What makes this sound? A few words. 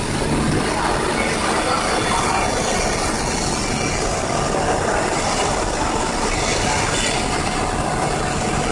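machinery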